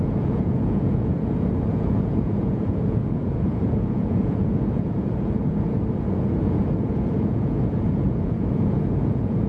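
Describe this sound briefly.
Airbus A220-300 cabin noise in flight: a steady low drone of engines and airflow that does not change.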